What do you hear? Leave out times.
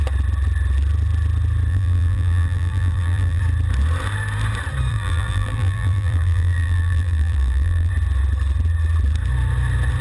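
ATV engine running loud under throttle while the quad is ridden along a rough, muddy trail. The pitch shifts as the throttle changes.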